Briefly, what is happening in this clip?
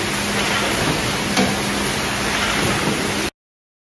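Packaging-line conveyors running.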